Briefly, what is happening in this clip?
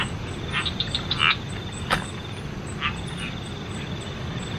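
Night chorus of frogs: repeated short croaks and buzzy trilling calls. A few sharp clicks come from the plastic basket traps being handled.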